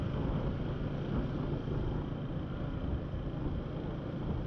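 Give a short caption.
Motorcycle on the move: a loud, steady rush of wind and road noise with the engine underneath.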